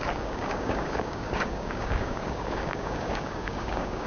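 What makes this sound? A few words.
footsteps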